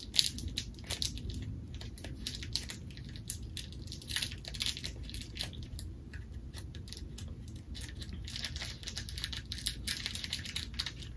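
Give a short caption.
A candy-bar wrapper being torn and crinkled open by hand: faint, irregular crackling and tearing.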